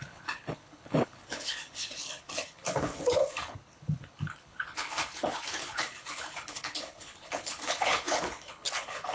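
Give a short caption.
Kittens scrabbling and playing in their pen: a run of scratching, rustling and light clattering.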